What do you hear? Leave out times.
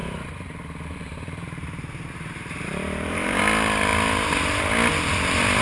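Off-road motorcycle engine running under load on a climb, with rattling and rushing noise from riding over rough ground.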